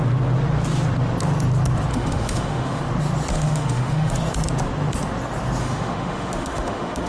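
Typing on a computer keyboard: irregular, separate keystrokes over a steady low hum.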